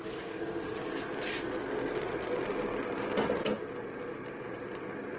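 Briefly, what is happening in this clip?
Mayer & Boch MB-400 stainless steel whistling kettle heating on a lit gas burner: a steady rumble of water nearing the boil, not yet whistling.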